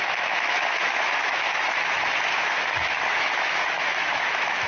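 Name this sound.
crowd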